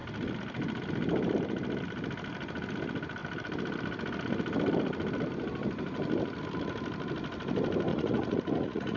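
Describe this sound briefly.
Single-cylinder diesel engine of a two-wheel walking tractor running steadily under load as its cage wheels churn through the mud and water of a flooded rice paddy.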